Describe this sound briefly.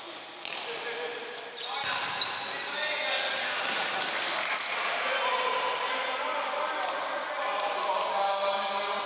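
A futsal ball being kicked and bouncing on a hard indoor court, with sharp thuds scattered through, over players' shouts and calls echoing in a large sports hall.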